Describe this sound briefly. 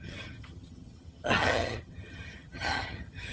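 Heavy breathing of a person doing kettlebell squats.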